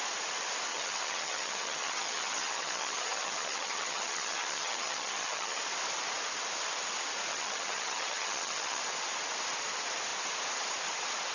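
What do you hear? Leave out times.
Shallow, rocky river running over boulders and small rapids: a steady, even rush of water.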